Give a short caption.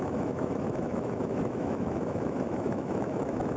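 Engineless wooden soapbox cart rolling fast downhill on wet asphalt, heard from a camera mounted on it: a steady rushing roar of wheels and wind.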